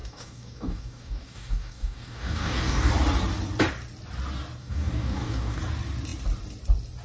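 Dry shell pasta toasting in oil in a pan, stirred with a wooden spoon: a scraping, rustling stir with a light sizzle, swelling in the middle, and a couple of sharp knocks of spoon against pan.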